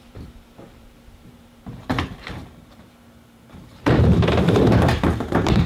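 Skateboard on a plywood mini ramp: a few light knocks as the board is set up on the deck, then about three-quarters of the way in a loud clack as it drops in, followed by the wheels rolling on the wood and the trucks clattering onto the metal coping in a feeble stall.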